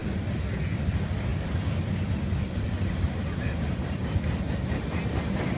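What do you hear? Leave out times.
CSX freight train's covered hoppers and centerbeam flatcars rolling past close by: a steady rumble of steel wheels with a continuous clickety-clack over the rail joints.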